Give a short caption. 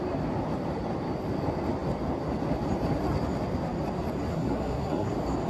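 An air-conditioned MEMU electric train rolling past along the platform: a steady, loud rumble of wheels on rail with a faint high whine over it.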